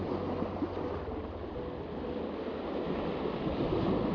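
Sea waves washing and breaking over shoreline rocks: a steady rush of surf that swells louder about three seconds in as a wave breaks into foam against the rocks.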